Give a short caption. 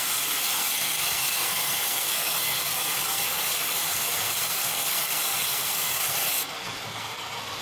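Horizontal band sawmill running its blade through a log: a steady, unbroken sawing noise with a hiss and constant high tones.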